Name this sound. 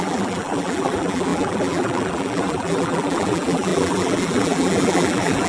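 ocean waves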